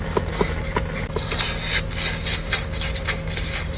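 Light scraping and rustling of takeout food and its container being handled, made up of many small irregular clicks and rubs, over a steady low hum.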